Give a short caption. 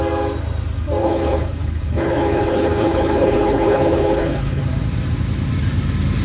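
Diesel freight locomotive horns sounding multi-note chords in several long and short blasts.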